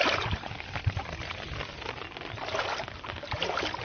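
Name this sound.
water splashing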